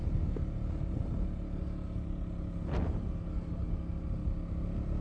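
Motorcycle engine running steadily under load on a steep uphill climb, with road and wind noise. A brief sharp high sound cuts in about halfway through.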